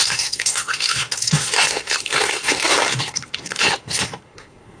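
A baseball card pack's wrapper being torn open and peeled off the stack of cards: dense crinkling and tearing that stops about four seconds in.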